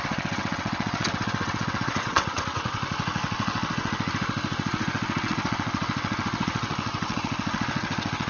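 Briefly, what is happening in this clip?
Krotof WG522 walk-behind tractor's petrol engine running steadily under load as it pulls a rider on a homemade wheeled adapter.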